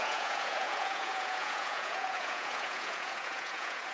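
Large audience clapping steadily.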